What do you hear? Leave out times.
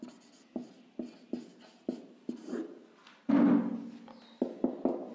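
Marker pen writing on a whiteboard.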